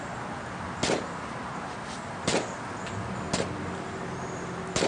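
Four pistol shots from an FK BRNO 7.5 Field Pistol, firing the 7.5 FK cartridge, fired at a steady pace, a little over a second apart.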